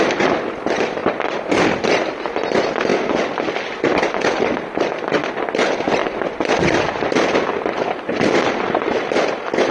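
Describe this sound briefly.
Fireworks and firecrackers going off across a town at once: a dense, unbroken run of bangs and crackles, with some louder bangs standing out.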